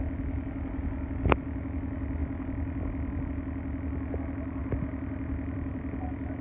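A steady low drone with a constant hum, and one sharp knock about a second in.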